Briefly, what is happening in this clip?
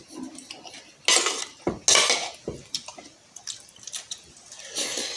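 Eating instant noodles up close: chewing and slurping, with a metal spoon and fork clinking against the bowl.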